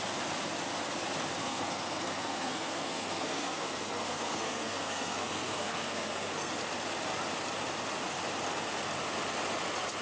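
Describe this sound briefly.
NS 920 combine harvester working through a standing crop: its engine and cutting and threshing mechanism give a loud, steady mechanical noise that stays even throughout.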